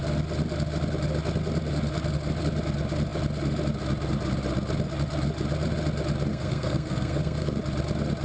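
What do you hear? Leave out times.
1964 Evinrude Starflite V4 two-stroke outboard running steadily in a barrel of water, its lower unit churning the water.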